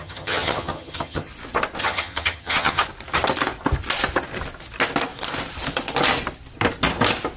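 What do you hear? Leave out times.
Thin plastic reflector sheet of an LED TV backlight being lifted and handled over the plastic back panel: dense, irregular crinkling and sharp clicking.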